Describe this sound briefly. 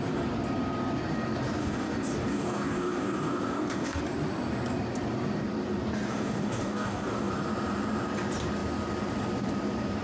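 Automatic carousel screen-printing press running steadily.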